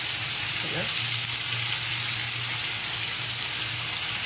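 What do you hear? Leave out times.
Spinach-stuffed chicken breasts sizzling in olive oil in a grill pan, a steady frying hiss.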